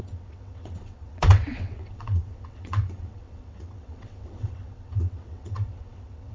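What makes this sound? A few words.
mouse clicks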